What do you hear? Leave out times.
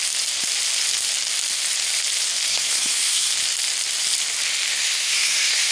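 Crocodile arm meat sizzling steadily in oil on a griddle plate as its first side sears, a dense even hiss sprinkled with small spitting pops.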